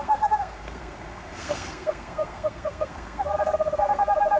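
A run of short, clear hooting notes, about four a second, fading out just after the start. A quieter run follows in the middle, then a faster, louder run begins about three and a half seconds in.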